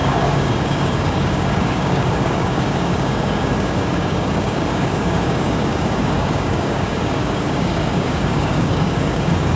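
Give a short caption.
EMD GP39-2 diesel-electric locomotive working a heavy train of loaded coal hoppers.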